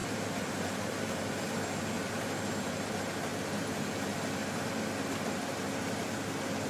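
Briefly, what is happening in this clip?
Steady low engine drone mixed with road and wind noise inside the cab of a truck cruising at highway speed.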